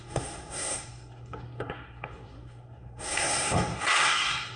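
Power drill driving a screw to fasten a side rail to a pinball playfield: two short runs of the drill near the start, a few light clicks, then a longer, louder run of about a second and a half near the end.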